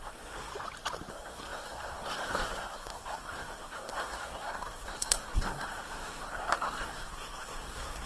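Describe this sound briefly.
Small forest brook trickling and gurgling.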